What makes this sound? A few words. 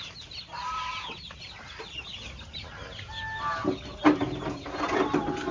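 chicken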